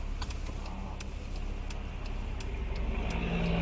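Turn-signal indicator clicking evenly, about three ticks a second, inside a stopped car's cabin over a low engine idle. Near the end a semi truck's engine grows louder as the truck crosses in front.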